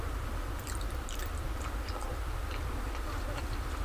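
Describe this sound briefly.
A person chewing a mouthful of soft boiled vegetables: scattered wet mouth clicks and smacks, over a steady low hum.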